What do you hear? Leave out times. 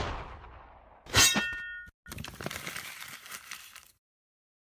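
Cinematic sound-design hits.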